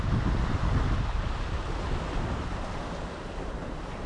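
Wind rumbling on the microphone over the rush of waves and water around a sailboat sailing on a beam reach in a fresh breeze.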